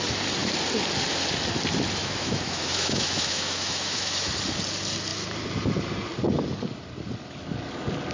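Floodwater rushing and spraying against a motorcycle wading through it, with its exhaust silencer under water. The rush eases about five seconds in, with a couple of splashes near seven seconds.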